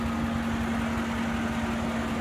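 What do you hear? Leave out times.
A 1991 Chevrolet Corvette's V8 engine idling steadily, with an even low rumble and a constant hum.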